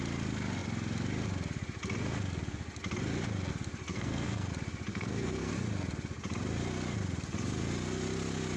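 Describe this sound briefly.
Small motorcycle engine being ridden over a muddy dirt trail.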